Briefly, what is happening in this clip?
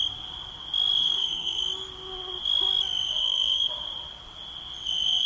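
Night insects.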